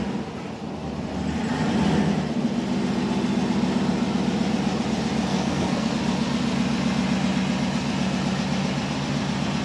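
Chevrolet Corvette C6's V8 engine running near idle as the car creeps past at low speed, a steady low engine note that dips briefly about half a second in and builds back by about two seconds.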